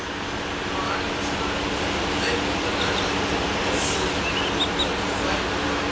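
Interior noise of a New Flyer XDE40 diesel-electric hybrid bus: a steady rumbling drone with a constant low hum running under it.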